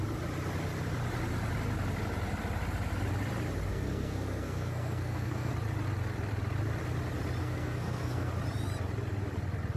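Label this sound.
dump truck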